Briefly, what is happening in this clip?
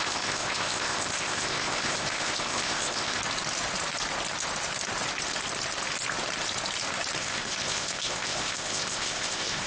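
Steady rain falling into a shallow puddle over grass, a constant hiss with many small, sharp drop splashes scattered through it.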